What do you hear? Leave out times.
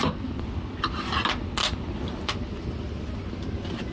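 Kitchen knife slicing through eggplant and knocking on a wooden cutting board, with slices set down on the board.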